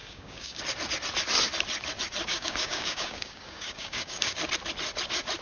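Hand saw cutting through dead wood in rapid back-and-forth strokes, in two runs with a brief pause about three seconds in.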